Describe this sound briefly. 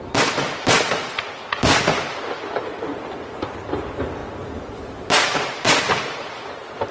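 Fireworks display.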